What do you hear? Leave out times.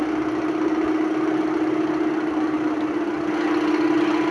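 Motorcycle engine running at a steady speed while riding, one unchanging note under road and wind noise.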